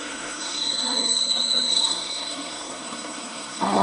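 Pair of large axial smoke exhaust fans starting up. A high whine sounds for about a second and a half, then near the end the fan motors kick in with a sudden, loud, deep hum.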